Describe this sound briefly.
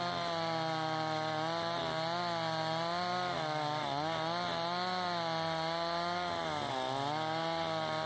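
Two-stroke chainsaw ripping lengthwise along a log of very hard wood, held near full throttle.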